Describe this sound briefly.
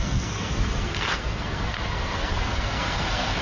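Wind buffeting the microphone, a low rumble under a steady hiss of wind and distant surf.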